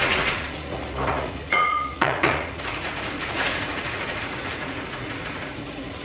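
Tapioca flour being measured out with a drinking glass: rustling and scraping of the flour and its bag, with a sharp glass clink about two seconds in that rings briefly.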